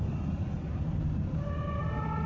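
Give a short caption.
Heavy city traffic rumbling.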